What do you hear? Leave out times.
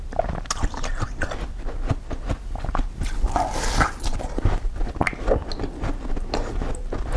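Close-up ASMR eating of frozen jelly.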